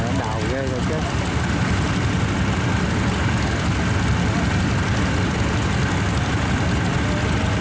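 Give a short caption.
Diesel engine of a tracked rice-harvesting machine idling in a steady, even drone.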